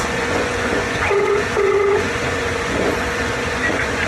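Telephone ringing during an outgoing call: a double ring of two short pitched tones in quick succession, about one and a half seconds in.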